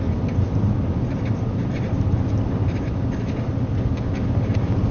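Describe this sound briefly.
Pen writing on paper: a run of short, irregular strokes over a steady low hum.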